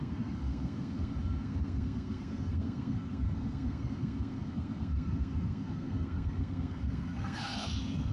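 Steady low rumble of a car's engine and tyres on a wet road, heard from inside the cabin. About seven and a half seconds in comes a brief rushing hiss of tyre spray as an oncoming vehicle passes on the wet road.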